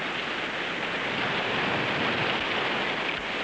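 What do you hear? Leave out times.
Wind and surf by the sea.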